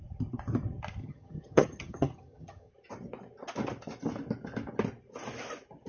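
Handling noise from unboxing: rustling packaging, with clicks and knocks of hard plastic tool parts being set down and moved about in a cardboard box. The sharpest knock comes just under two seconds in.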